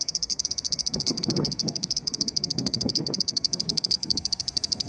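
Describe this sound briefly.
A loud chorus of singing insects.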